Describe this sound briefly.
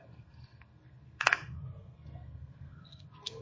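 Large tailor's scissors cutting through fabric with a string of short, sharp snips.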